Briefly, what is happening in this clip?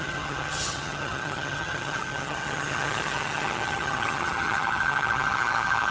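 Ambulance siren heard from inside the cab.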